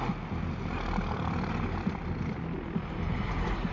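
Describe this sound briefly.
Diesel engines of heavy off-road rally trucks running under load as the trucks drive over rough grassy ground and climb a bank, a steady low rumble with broad noise over it.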